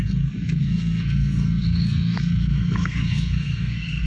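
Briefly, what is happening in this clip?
Baby macaque biting into and chewing a ripe mango, with scattered short wet clicks and smacks from its mouth on the fruit.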